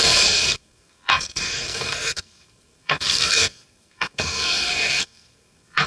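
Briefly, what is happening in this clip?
Small Japanese hand plane (kanna) being pushed along a wooden board, shaving its face into a curve.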